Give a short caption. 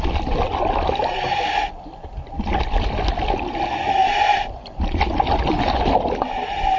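A diver breathing underwater through a demand regulator.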